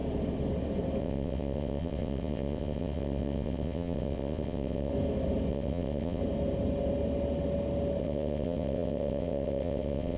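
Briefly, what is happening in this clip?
Light aircraft's engine and propeller droning steadily in flight, heard inside the cockpit.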